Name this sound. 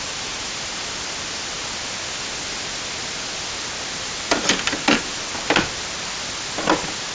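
static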